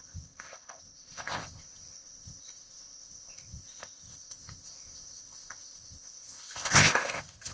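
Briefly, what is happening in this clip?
Forest insects trilling steadily at a high pitch, with scattered sharp clicks and knocks of bamboo poles and strips being handled.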